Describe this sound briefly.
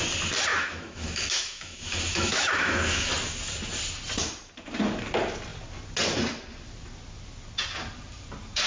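Irregular clinks, knocks and scrapes of metal tools and parts as the oil pump of a Chrysler 604 automatic transaxle is taken apart.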